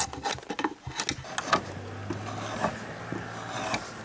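Draw knife pared along a green-wood billet clamped in a shave horse, a short scrape with each pull. From about halfway through a steady low hum sits underneath.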